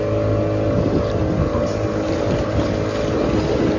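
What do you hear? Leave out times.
A small motorboat's engine runs steadily as the boat moves along, with water rushing along the hull and wind buffeting the microphone.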